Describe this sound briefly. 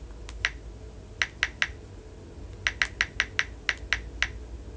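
Typing on a smartphone.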